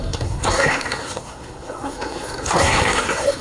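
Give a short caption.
Gasoline pressure washer's small engine being pull-started: a few clicks.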